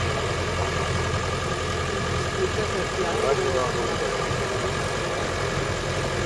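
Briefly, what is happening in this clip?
Engine of an open-top utility vehicle running steadily at low speed on a dirt track, a constant low drone with road noise, heard from inside the open cab.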